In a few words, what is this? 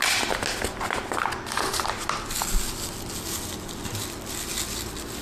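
food packaging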